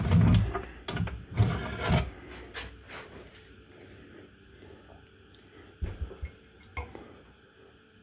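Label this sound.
build plate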